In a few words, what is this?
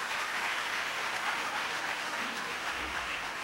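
applause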